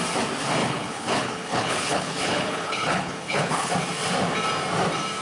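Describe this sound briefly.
2-8-0 Consolidation steam locomotive working slowly toward the listener: a steady run of exhaust chuffs over hissing steam.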